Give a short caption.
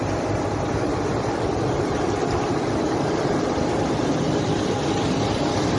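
Heavy diesel beet-harvesting machinery running steadily under load, growing gradually louder, with a faint whine above the engine noise.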